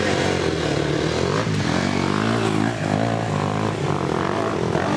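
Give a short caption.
Enduro dirt-bike engines revving up and down again and again as the bikes ride over rough ground, the pitch rising and falling.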